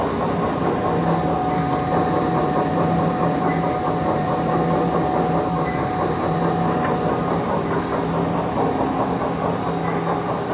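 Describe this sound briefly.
Haas TL-3B CNC lathe's gear-head spindle running at a steady speed, its 25-inch four-jaw chuck spinning with no workpiece. It makes a steady mechanical whine of several held tones over a light hiss.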